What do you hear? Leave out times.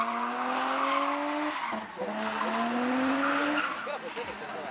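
A car being drifted: its engine is revved up and down again and again while the tyres squeal and skid through long slides.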